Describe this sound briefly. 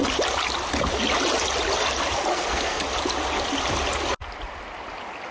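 Rushing river water.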